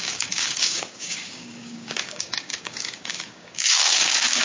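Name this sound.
plastic wrapper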